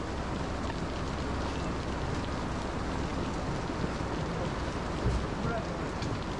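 Steady heavy rain falling on surfaces, an even, unbroken hiss.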